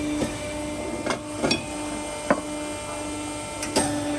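Steel compression mould being closed by hand on a press bed: a handful of short metallic clanks and knocks as the lid is set on and shifted, over a steady machinery hum.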